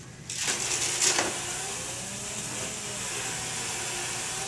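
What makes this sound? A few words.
hiss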